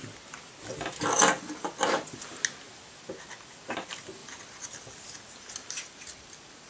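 Small clicks and scraping of a Glock 22 Gen 4's polymer grip and beavertail backstrap being handled while the backstrap retaining pin is pushed in, the pin going in stiffly. The scraping is loudest about a second to two in, then fades to light ticks.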